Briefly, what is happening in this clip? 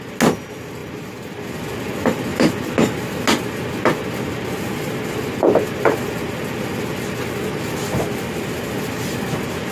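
Sharp metallic knocks from copper being worked at a bench vise.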